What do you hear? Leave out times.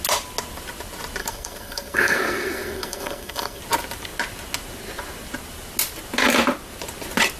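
Scattered sharp clicks and knocks of a KAIWEETS HT118A multimeter's plastic case and a screwdriver being handled while its back battery cover is taken off.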